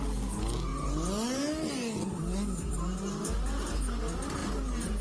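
Drift cars' engines revving up and down again and again as they slide sideways, with tyres squealing on the asphalt. The biggest rev climbs and drops about two seconds in.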